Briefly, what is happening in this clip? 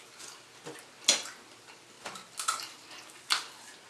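Plastic forks clicking and scraping against dinner plates while two people eat.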